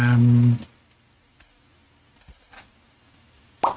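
A man's voice holding a long, flat 'mmm' hum on one pitch for about the first second, then quiet, with a sharp click just before the end.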